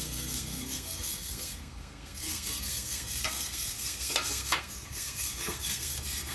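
Steady hand rubbing and scraping on the fish-tank stand as it is worked on for painting, with a few sharp knocks a little past halfway.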